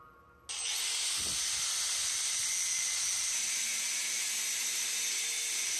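Electric power tool running steadily with a loud, hissing noise, switching on abruptly about half a second in and stopping shortly before the end.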